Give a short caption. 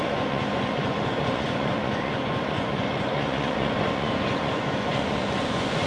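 Clyde/EMD G6B diesel-electric locomotive with its six-cylinder EMD 567 engine, idling steadily while standing still.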